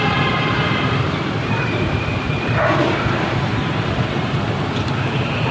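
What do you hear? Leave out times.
Wood fire burning in a mud chulha under an iron griddle, over a steady low background hum.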